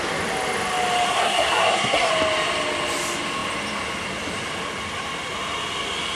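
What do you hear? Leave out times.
A train running past at the platform, a steady rumble with several high whining tones that slide slowly down in pitch.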